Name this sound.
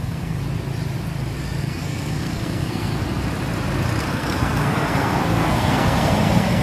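engine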